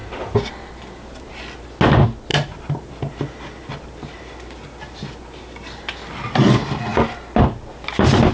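Wooden boards knocking and clattering as finger-jointed cedar panels are lifted, set down and fitted together on a table. The sharpest knock comes about two seconds in, with a quicker cluster of knocks near the end.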